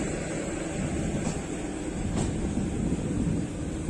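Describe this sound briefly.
Wind buffeting the microphone over the low rumble of a passenger train, heard from a coach window. The loudness swells and falls.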